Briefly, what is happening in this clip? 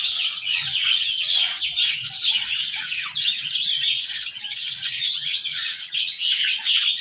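Many caged birds of mixed species, including lovebirds and starlings, chirping, whistling and squawking all at once in a dense, overlapping chorus.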